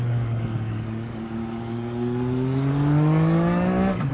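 Motorcycle engine accelerating, its pitch rising steadily, then dropping sharply about three and a half seconds in as it shifts up a gear and pulls on at a steady pitch.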